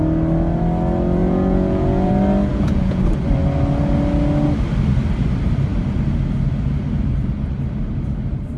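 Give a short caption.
A 2016 Mazda 3's 2.5-litre four-cylinder engine, fitted with a CorkSport short ram air intake, accelerating, heard from inside the cabin.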